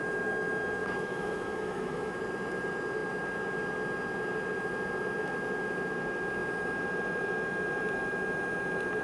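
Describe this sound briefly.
DC TIG welding arc on 1/8-inch aluminum under helium shielding gas, lit with a high-frequency start.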